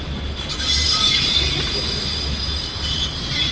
cologne, chlodwigplatz, kvb haltestelle, bahn
soundmap cologne/ nrw
chlodwigplatz nachmittags, einfahrt einer strassenbahn an die haltestelle
project: social ambiences/ listen to the people - in & outdoor nearfield recordings